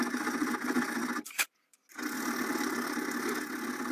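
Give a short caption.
A metalworking tool cutting the steel rifle barrel for the front-sight dovetail notch.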